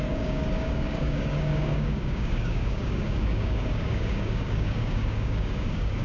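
In-cabin engine and road noise of a Maruti Gypsy's four-cylinder petrol engine running hard at speed. The engine note changes about two seconds in.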